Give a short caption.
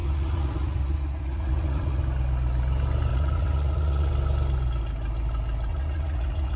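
Ram pickup truck's engine running at low speed as the truck creeps backward, a steady low rumble.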